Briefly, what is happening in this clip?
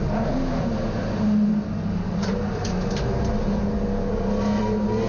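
BMW M3 race car engine heard from inside the cabin, running hard at racing speed. The engine note shifts in pitch throughout.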